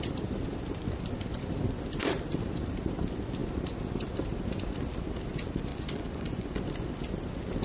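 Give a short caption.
Wood log fire in a fireplace crackling: scattered small pops and snaps over a soft steady hiss of the flames.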